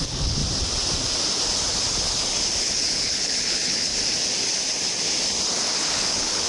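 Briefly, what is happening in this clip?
Waterfall.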